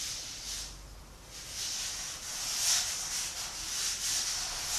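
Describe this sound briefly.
Paintbrush stroking paint onto a large canvas, in runs of brush strokes.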